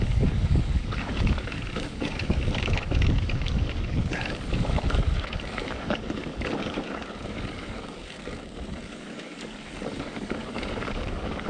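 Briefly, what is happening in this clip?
Electric mountain bike ridden down a rough trail: wind buffets the microphone and the bike rattles and knocks over rocky ground.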